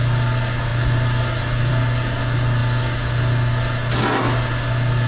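Steady low hum of workshop background noise, with one brief sound about four seconds in.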